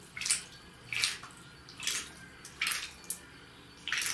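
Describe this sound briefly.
Common blackbird bathing in a shallow plastic tub of water.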